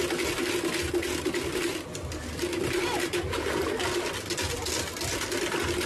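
Wire whisk beating a milky liquid in a stainless steel bowl: rapid, irregular clicks and scrapes of the tines against the metal, with sloshing. A low, wavering drone runs underneath.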